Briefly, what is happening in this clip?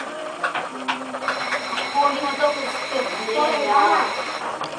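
Indistinct voices over a steady background hum of held tones that start and stop a few times, with scattered light clicks.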